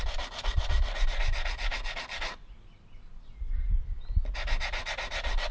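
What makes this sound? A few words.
metal sanding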